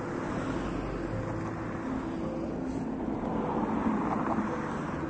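Road traffic: a motor vehicle driving past close by, its engine and tyre noise swelling to the loudest point about three and a half to four and a half seconds in.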